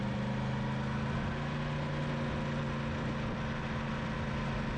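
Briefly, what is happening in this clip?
Yamaha FZ-10's crossplane inline-four running under way over a steady rushing noise.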